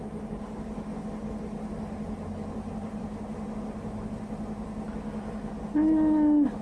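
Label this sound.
cat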